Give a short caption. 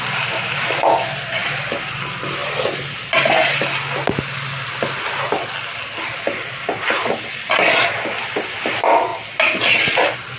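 Raw chicken pieces going into onion-and-spice masala frying in oil in a metal pot: a steady sizzle, with a slotted metal spoon scraping and clinking against the pot as it stirs.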